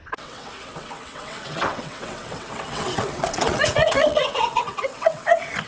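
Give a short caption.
A puppy whining in short high calls, one rising sharply. After a cut, a cardboard box and toy blocks clatter and tumble over in a run of knocks as a cat crashes through them.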